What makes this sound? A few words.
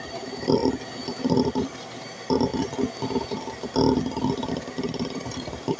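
hand mixer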